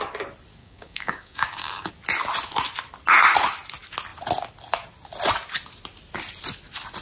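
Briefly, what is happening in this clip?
Hands handling small plastic toy containers: scattered clicks, taps and crinkly rustles as a clear plastic lid is pulled off and the toy is squeezed.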